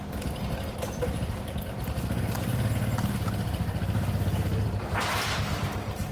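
A steady low engine hum, as of a motor idling, with one short scraping burst about four and a half seconds in as a disposable razor is drawn over wet raw pig skin.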